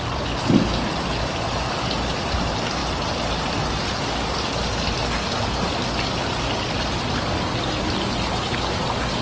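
Steady rushing background noise with no clear pitch, with one short sound about half a second in.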